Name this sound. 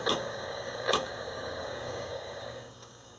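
television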